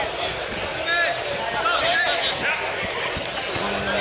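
Distant voices calling out across an open football pitch, faint and scattered over steady outdoor background noise, with one short sharp knock about three and a half seconds in.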